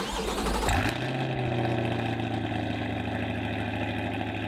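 2020 Chevrolet Corvette C8's 6.2-litre V8 cold-starting through Soul Performance sport catalytic converters and the NPP performance exhaust: a brief crank, a loud flare about a second in, then a steady idle.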